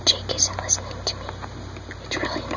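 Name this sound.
whisper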